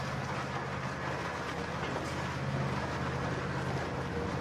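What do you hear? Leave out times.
Mobile twin-shaft shredder running and tearing up scrap metal between its rotating shafts. A steady low drone sits under a continuous rough noise of metal being broken up.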